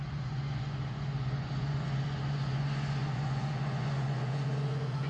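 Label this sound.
diesel train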